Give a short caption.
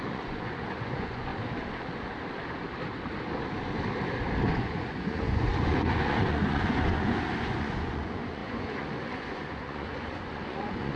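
Rough sea and wind.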